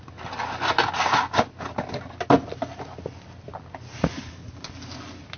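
Sealed trading card packs and their cardboard box being handled and set down on a table: soft rustling and scattered light taps, with one sharper tap about two and a half seconds in.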